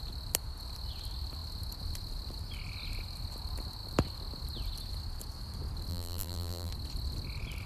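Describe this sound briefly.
Campfire of burning logs crackling, with scattered sharp pops.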